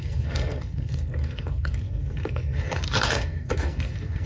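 Handling of a quilted leather crossbody bag as the zipper pocket inside it is worked, with faint rustles and scrapes and one louder zip-like scrape about three seconds in, over a low steady hum.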